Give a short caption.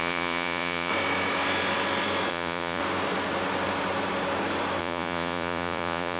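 Wood lathe running steadily.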